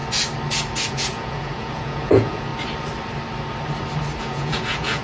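Aerosol cleaner sprayed onto a cleaning cloth in about five short hissing bursts, followed by one sharp knock about two seconds in.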